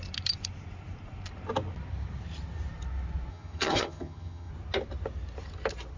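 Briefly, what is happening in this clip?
Car battery being refitted: scattered metallic clinks and clicks of a socket ratchet and battery terminal hardware as they are worked and tightened.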